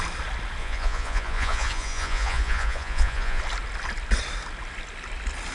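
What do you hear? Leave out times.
Seawater sloshing and lapping right at the microphone, with small waves washing over rocks, low rumble and small crackling splashes.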